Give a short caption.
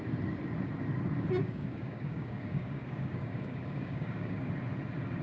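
Traffic heard from inside a moving car: a steady rumble of engine and road noise.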